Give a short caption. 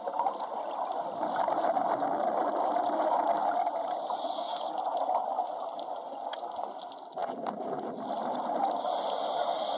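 Muffled water gurgling and rushing heard underwater.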